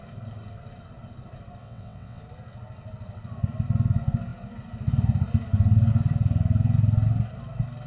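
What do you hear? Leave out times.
Motor vehicle engines on a narrow road, heard through a CCTV camera's microphone: a steady low engine rumble.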